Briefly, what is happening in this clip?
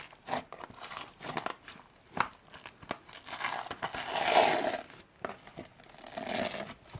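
Hands squeezing and kneading foamy slime: a stream of wet crackles and small pops.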